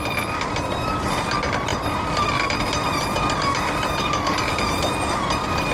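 Steady mechanical clatter of a paddle steamer's steam winch hauling in a steel cable: a continuous hiss and rumble with many irregular sharp clanks and a faint wavering whine.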